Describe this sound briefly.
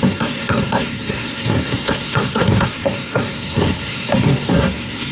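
A wooden spatula stirring and scraping sliced button mushrooms around a nonstick frying pan.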